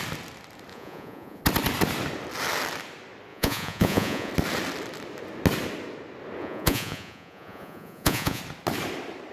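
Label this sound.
fireworks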